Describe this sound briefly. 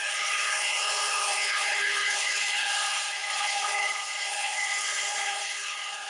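Electric motor and propeller of an RCPowers F-22 foam model jet in flight, giving a steady whine.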